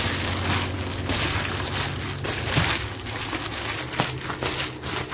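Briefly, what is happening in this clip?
A hand in a disposable plastic glove tossing seasoned spring cabbage leaves in a stainless steel bowl: the glove crinkles and the wet leaves rustle in quick, irregular strokes.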